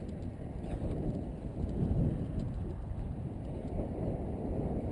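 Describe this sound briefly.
Wind buffeting a camera's microphone: a low, uneven rumble that swells and fades with the gusts.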